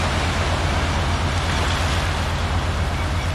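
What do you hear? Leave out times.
Small ocean waves washing up and draining back on a sandy beach, each swash swelling and fading.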